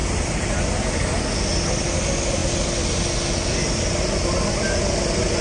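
Diesel engine of a JCB backhoe loader running steadily at a low, even rumble.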